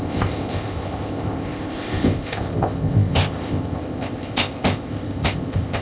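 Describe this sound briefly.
Ride inside a moving 8-seat Doppelmayr gondola cabin.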